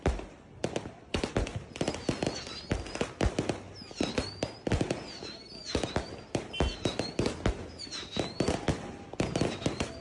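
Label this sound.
fireworks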